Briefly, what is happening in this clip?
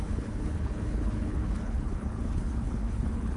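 Steady low rumble of a car driving on a rain-wet road: engine and tyre noise.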